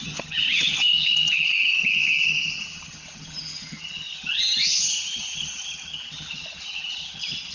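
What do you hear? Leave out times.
Small woodland birds singing.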